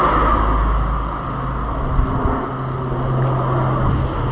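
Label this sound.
motor vehicle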